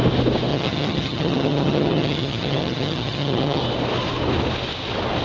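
Wind noise on the microphone and water rushing past the hull of a moving motorboat, over a steady low engine hum.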